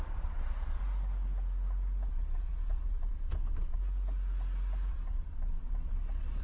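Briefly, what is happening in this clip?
Truck cab on the move in heavy rain: a steady low drone of engine and wet tyres on the road.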